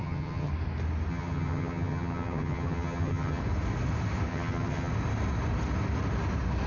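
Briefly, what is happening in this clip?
Road noise heard inside a moving car.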